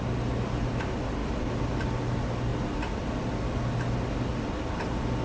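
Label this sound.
ticking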